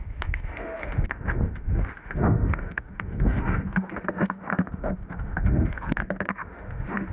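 Muffled water sloshing and splashing around a camera held just under the sea surface, with many irregular knocks and clicks against its housing.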